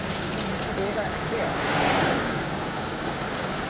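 Car driving on a snow-covered road, heard from inside the cabin: steady road and engine noise that swells about halfway through.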